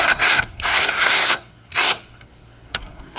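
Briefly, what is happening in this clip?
Porter-Cable cordless power driver run in several short trigger bursts with clicks between, snugging down the alternator mounting bolts on a 6.0 Super Duty.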